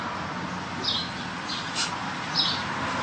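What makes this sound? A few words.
animal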